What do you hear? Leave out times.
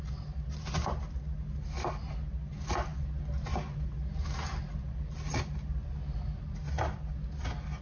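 A chef's knife chopping an onion on a wooden cutting board.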